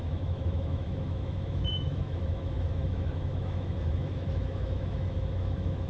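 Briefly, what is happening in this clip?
Otis traction elevator car travelling up its hoistway on an express run: a steady low rumble of ride noise inside the cab, with a faint steady hum over it.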